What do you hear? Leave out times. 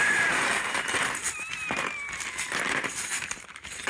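Clear plastic bag of Lego pieces crinkling and rustling as it is handled, with a few sharp clicks and some brief thin high tones over it.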